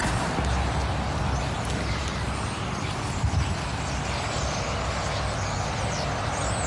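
Footsteps and rustling across a dry grass lawn, over a steady low rumble on the microphone, with a soft thump about three seconds in.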